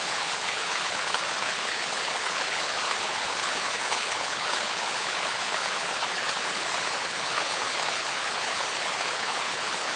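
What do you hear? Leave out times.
Soft, steady rain: an even hiss of many fine drops that goes on without a break.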